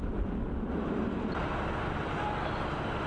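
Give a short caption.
Steady rumble of idling emergency vehicles and road noise.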